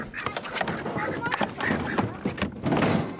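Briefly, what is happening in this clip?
Knocks and thumps of people climbing into a side-by-side utility vehicle's cab, with indistinct voices.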